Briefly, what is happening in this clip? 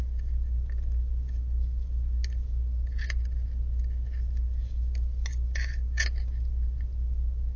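Scattered small clicks and scrapes of a plastic pry tool and gloved fingers against an iPhone 7's aluminium frame and battery as the battery is pried free of its old adhesive, over a steady low hum.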